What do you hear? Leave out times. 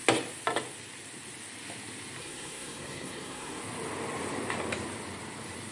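Squid, onion and peppers sizzling in a wok over a gas flame as a perforated metal ladle stirs and tosses them.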